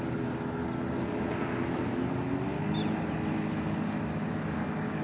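Boat motor running steadily as a low hum, dropping a little in level just after the start and shifting slightly in pitch about halfway through. A couple of faint high chirps sound over it.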